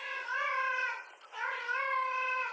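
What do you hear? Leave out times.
A female cat in heat giving her mating call, six drawn-out yowls one after another with short pauses between them. It is a recording played back, not the sleeping tomcat.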